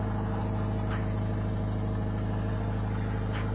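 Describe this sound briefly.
A sardine fishing boat's engine running steadily with a deep, even hum.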